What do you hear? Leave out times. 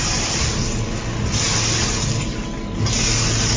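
CNC mill cutting an aluminum part under flood coolant: loud hissing coolant spray and splashing that starts and stops abruptly.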